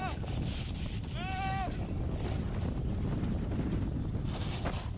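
Wind buffeting the microphone of a self-filming camera as a snowboarder rides down a powder slope. Two short, high-pitched held yells, each dropping at the end: one at the very start and another about a second in.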